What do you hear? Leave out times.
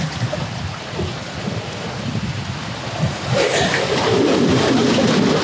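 Ocean surf washing against the boulders of a rock jetty, with wind rumbling on the microphone.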